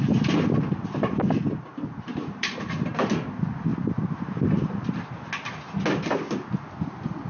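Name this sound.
dog toy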